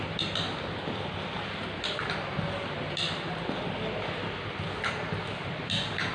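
Rolling pin clicking and knocking against a wooden board as dough is rolled out, a handful of irregular sharp taps over a steady low hum.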